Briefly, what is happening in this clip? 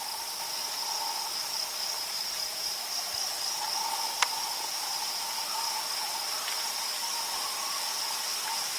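Summer insects chirring in a steady, unbroken high-pitched drone.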